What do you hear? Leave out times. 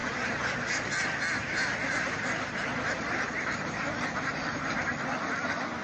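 A large flock of domestic Kuttanad ducks on the water, quacking in a dense, continuous chorus of overlapping calls.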